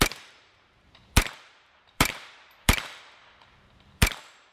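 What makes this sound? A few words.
carbine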